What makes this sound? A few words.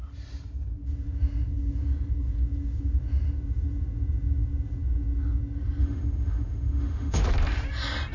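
sound design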